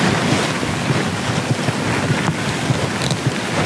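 A steady rushing noise, like wind or surf, with one faint click about two and a half seconds in.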